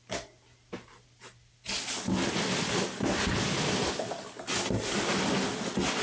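Foam packing peanuts rustling and knocking together as hands dig through them in a cardboard box, after a few light taps. The rustling starts about one and a half seconds in and continues densely to the end.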